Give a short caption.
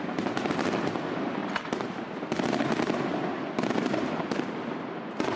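Aerial fireworks display.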